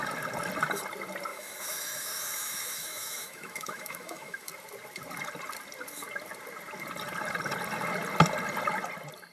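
Underwater sound of scuba regulators and exhaust bubbles, a steady bubbling and gurgling. A brighter hiss lasts under two seconds partway through, a sharp click comes near the end, and then the sound cuts off.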